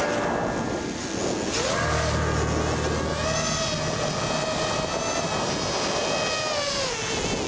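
FPV racing quadcopter's electric motors whining, the pitch rising and falling as the throttle changes.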